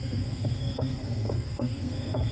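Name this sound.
insects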